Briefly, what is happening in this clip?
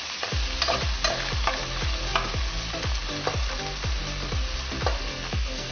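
Onion, garlic, ginger and tomato sautéing in hot oil in a metal pot: a steady sizzle, with a spoon scraping and clicking against the pot as it stirs.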